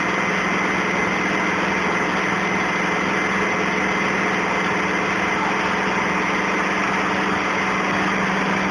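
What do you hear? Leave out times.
Diesel engines of a John Deere and a Swaraj 855 tractor running hard and steadily as the two pull against each other, chained back to back in a tug-of-war. It is one unchanging drone.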